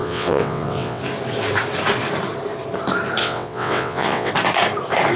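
A steady high insect chirring, with scattered short clicks and two sharper knocks, about half a second in and near the end.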